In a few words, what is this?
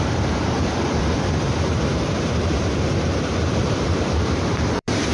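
waterfall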